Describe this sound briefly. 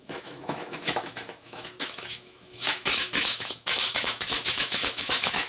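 A deck of cards being shuffled by hand.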